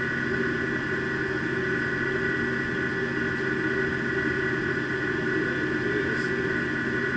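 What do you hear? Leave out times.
Steady hum and whine of running machine-shop machinery, several steady tones that do not change.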